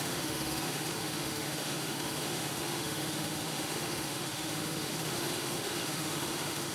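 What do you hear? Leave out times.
Small 100cc single-cylinder engine of a Chinese quad ATV idling steadily just after being started, freshly fitted with a new carburettor.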